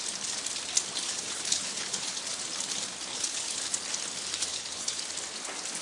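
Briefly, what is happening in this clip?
Steady rain falling.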